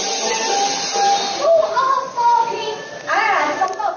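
A loud, steady hiss for about a second and a half, then people's voices, including a high call rising and falling near the end.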